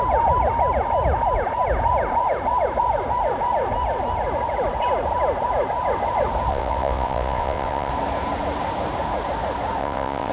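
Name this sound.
siren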